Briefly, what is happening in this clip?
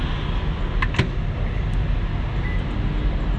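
Steady street traffic noise, with scattered clicks and knocks from a plastic meal tray and its packaging being handled. Late on there is one brief high beep.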